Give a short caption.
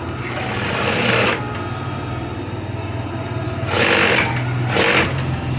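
A machine running in short spells over a steady low hum.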